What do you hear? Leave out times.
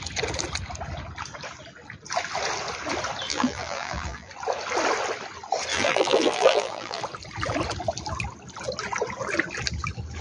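Floodwater sloshing and splashing around a person wading waist-deep through it, in irregular surges.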